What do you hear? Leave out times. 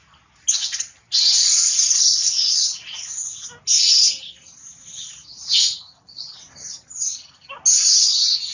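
Infant macaque screaming in distress.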